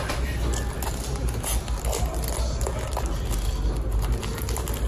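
Small scissors snipping through plastic wrapping, a run of irregular short snips with the plastic crinkling as it is cut and handled.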